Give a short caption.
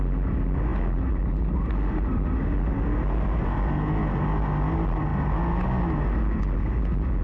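Open-wheel dirt-track race car engine heard onboard at racing speed.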